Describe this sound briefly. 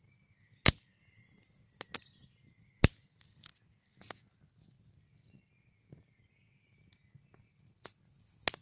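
Wood campfire crackling.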